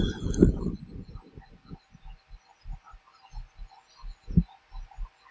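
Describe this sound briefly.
Handling noise near the microphone as a wristwatch is turned over in the fingers.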